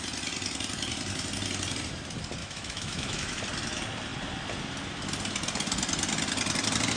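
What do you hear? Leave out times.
Motorcycle engines running at idle.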